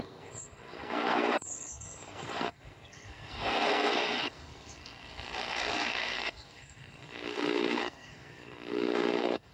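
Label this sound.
radio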